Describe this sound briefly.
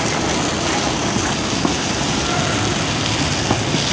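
Prawns and sausages sizzling in butter on an electric tabletop grill plate.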